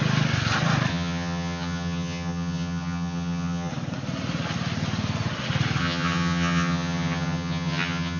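An engine running steadily, a low pulsing hum that swells again about five seconds in, with a few faint clicks over it.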